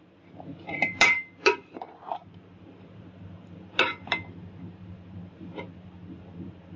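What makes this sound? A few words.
cooking pot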